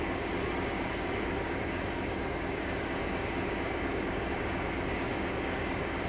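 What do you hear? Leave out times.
Slow-moving diesel-hauled train passing.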